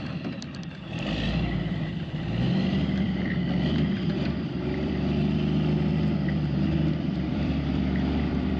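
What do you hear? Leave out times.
Cummins N14 inline-six diesel engine of a semi truck running, its pitch rising and falling several times as the engine speed changes.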